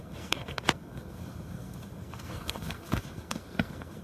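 Handling noise of a phone being fiddled with on a small holder: a few sharp clicks and taps in the first second, then a few more around three seconds in.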